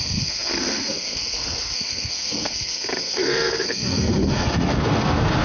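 Steady high buzzing of insects in a still anchorage. About three and a half seconds in it gives way to wind on the microphone and water rushing past the hull of a boat under way.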